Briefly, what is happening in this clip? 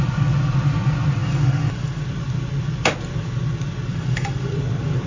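A kitchen appliance's motor and fan hum steadily with a rushing noise.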